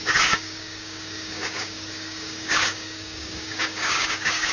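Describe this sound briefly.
Puppy yelping in quick runs of short cries, over the steady hum of a pet grooming dryer.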